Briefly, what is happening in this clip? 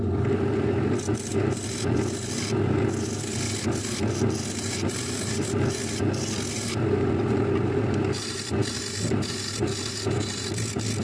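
A wood lathe motor starts and runs with a steady hum while a turning tool cuts the face of a spinning glued-up ash, mahogany and walnut disc, giving an uneven scraping hiss with many short strokes.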